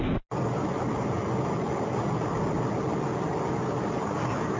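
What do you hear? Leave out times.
Vehicle noise from dash-cam recordings.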